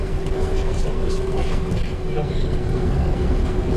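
Inside a moving city bus: a loud low rumble from the drive, with a steady whine held at one pitch.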